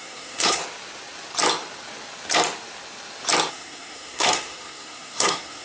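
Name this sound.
pneumatic actuator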